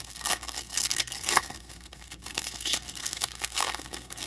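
A stack of 2012 Panini Golden Age trading cards being handled: cards sliding and flipping against each other in short, irregular rustles.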